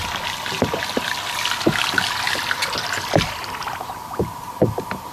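Water sloshing and trickling around a small fishing boat, with about six sharp knocks scattered through it, the loudest about three seconds in.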